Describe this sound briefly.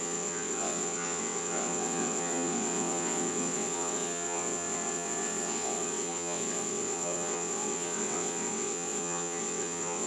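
Underwater treadmill running with a steady motor hum and a high, constant whine, water churning in the tank as the dog walks.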